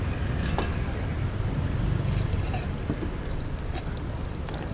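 Roti frying on a flat oiled steel griddle with a light sizzle, and a metal scraper clicking and scraping against the griddle a few times as the roti is cut and lifted off.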